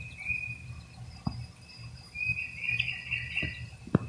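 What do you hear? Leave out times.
Serama chicks peeping faintly.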